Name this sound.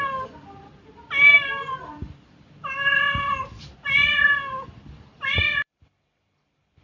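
cat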